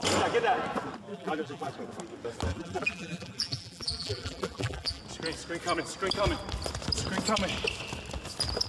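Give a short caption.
A basketball bouncing on a wooden court in a large indoor arena, with sharp thuds scattered through the play, mixed with shouts and chatter from players and spectators.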